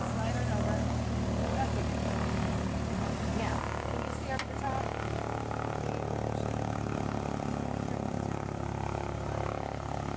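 Cessna 140's four-cylinder aircraft engine and propeller running steadily, heard from inside the small cabin, with one sharp click about halfway through.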